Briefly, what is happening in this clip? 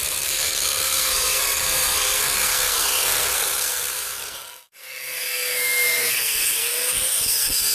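Angle grinder with a cutting wheel slicing through the steel rocker panel of a classic Chevy/GMC pickup cab. There are four stretches of cutting, each ending abruptly, and the motor's whine sags and wavers in pitch as the wheel bites into the metal.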